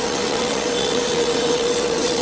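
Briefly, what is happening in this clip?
3000 Series CNC router's spindle running and cutting into a board sheet, a steady tone over the rushing hiss of its dust-collection hood and hose.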